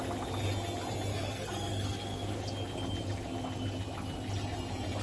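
Hotpoint Ultima WT741 washing machine slowing at the end of its spin: a thin motor whine falls slowly in pitch over a steady low hum, with water sounds inside the drum.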